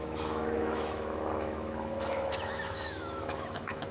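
A steady engine drone holding one pitch, easing off near the end, with a few faint clicks.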